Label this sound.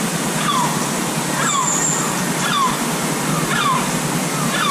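bird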